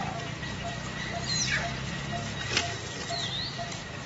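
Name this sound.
animal call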